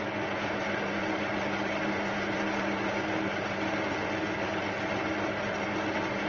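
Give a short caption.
Metal lathe running steadily, its motor and gears giving an even hum, while a number two centre drill is fed into hard stainless steel held in the chuck.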